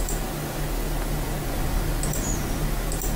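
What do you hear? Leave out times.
A few faint computer mouse clicks.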